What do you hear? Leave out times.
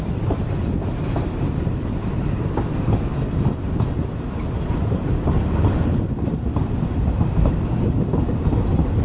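Narrow-gauge steam train running, with its carriages rumbling and clattering over the rail joints, heard from a carriage window.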